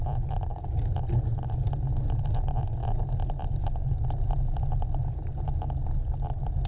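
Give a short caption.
Heavy wind rumble on the microphone of a moving camera, over a steady stream of small rattles and clicks.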